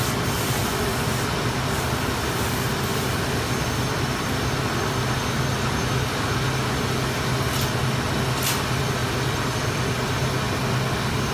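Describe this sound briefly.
Gas-fired deck oven running with its burner lit: a steady hum and rush.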